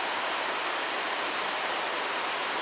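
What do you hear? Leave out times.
Steady, even rush of flowing water, like a nearby mountain river.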